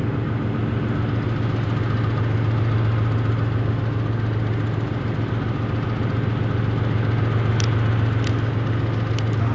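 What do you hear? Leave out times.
Hitachi diesel-electric locomotive engines idling.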